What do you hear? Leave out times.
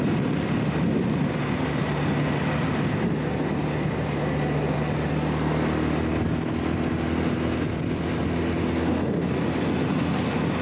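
ATV engine running at road speed, heard from the rider's seat.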